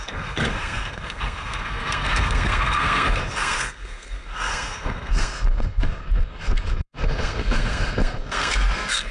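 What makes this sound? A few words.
water splashing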